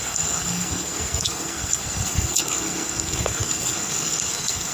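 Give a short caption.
Wet mouth sounds of a person eating food by hand: chewing and lip smacks.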